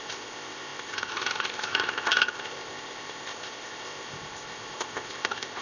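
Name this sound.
hand saw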